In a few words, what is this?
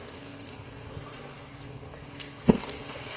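dolphin tail slap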